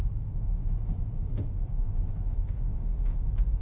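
Hyundai Veloster heard from inside the cabin while driving: a steady low rumble of engine and road noise, with a few faint clicks.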